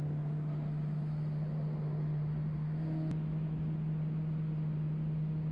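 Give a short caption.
Yamaha WaveRunner personal watercraft engine running under way.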